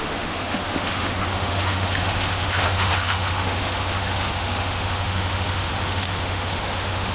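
Steady rain falling, heard through an open back door, with a few sharper taps and drips about one and a half to two and a half seconds in.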